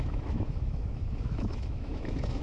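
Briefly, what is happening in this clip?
Wind buffeting a helmet-mounted camera on a downhill mountain bike descent, over the rumble of the tyres on a dirt trail and frequent rattles and knocks from the bike on rough ground.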